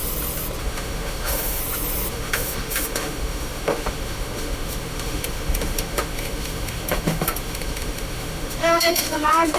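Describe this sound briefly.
Fork whisking beaten eggs in a glass bowl, its tines clicking against the glass again and again, over a steady sizzle of sausage frying in a pan.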